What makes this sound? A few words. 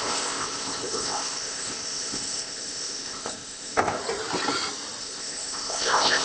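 hiss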